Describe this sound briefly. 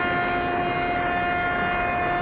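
The MSC Opera cruise ship's horn blaring one long, deep, steady warning blast as the ship rams a moored river cruise boat.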